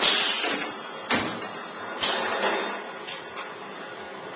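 Flash butt welding machine at work: a string of sudden bursts of hissing, crackling noise, each dying away within about half a second, three strong ones in the first two and a half seconds followed by two weaker ones.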